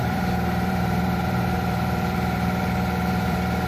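Compressed air rushing from an air hose chuck held on a coreless valve stem, fast-filling a truck tire to seat its bead, with a steady low hum under the hiss.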